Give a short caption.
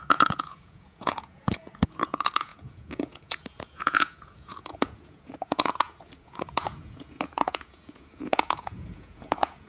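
Meenakshi-brand slate pencils being bitten and chewed close to a microphone.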